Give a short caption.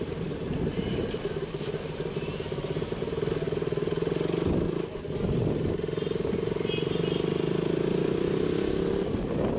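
Motorcycle engine running steadily at low speed in stop-and-go traffic, heard from the rider's position, with short honks of other vehicles' horns now and then.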